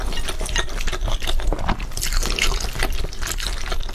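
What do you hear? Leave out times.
A person slurping wide, sauce-coated flat noodles and chewing them wetly, in quick irregular mouthfuls.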